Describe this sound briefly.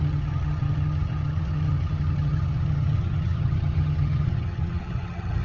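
Diesel engine of a LiuGong motor grader running under load in mud.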